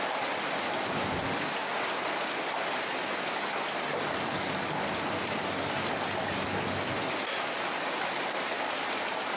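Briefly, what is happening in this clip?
Steady rain falling, an even patter of drops.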